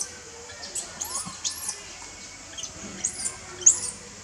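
Baby long-tailed macaque screaming in a rapid string of short, very high-pitched squeals, each arching up and back down; the loudest comes near the end.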